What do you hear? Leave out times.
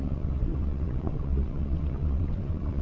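Underwater ambience: a steady low rumble of water, with faint scattered bubbling.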